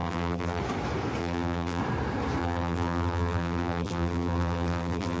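City street traffic: a steady rumble of passing cars, with a few light clicks scattered through it.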